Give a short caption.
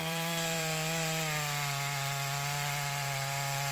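Two-stroke engine of a Stihl 660-clone chainsaw fitted with a Cross Performance MMWS cylinder, on its first run.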